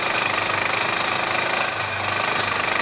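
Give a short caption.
The 440cc 18 hp single-cylinder Duromax engine of a Hustler 6x6 amphibious ATV running hard under load while driving.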